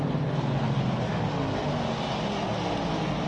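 A pack of NASCAR Cup Series stock cars with V8 engines running at racing speed, several engine notes layered together, their pitch sliding slowly down over the few seconds.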